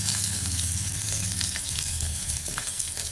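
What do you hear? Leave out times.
Chopped onion and green chilli sizzling in hot oil in a metal kadhai, stirred with a wooden spatula that scrapes and taps against the pan.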